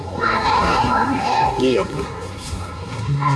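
Children's voices close by: a child talking in a high voice, ending in a short rising-and-falling call about one and a half seconds in.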